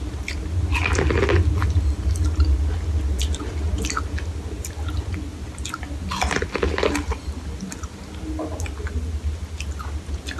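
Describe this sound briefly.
Biting into and chewing corn on the cob dressed with mayonnaise, hot sauce and cheese, close to the microphone.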